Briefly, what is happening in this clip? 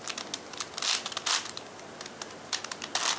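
A white plastic V-Cube 5x5x5 puzzle being turned by hand: irregular runs of quick clicks and clacks as its layers snap round, with short pauses between runs.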